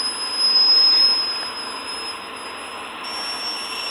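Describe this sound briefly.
Copper stovetop whistling kettle at the boil, a steady, piercing high whistle over the hiss of escaping steam.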